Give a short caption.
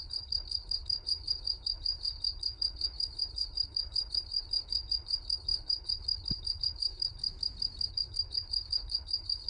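Cricket chirping.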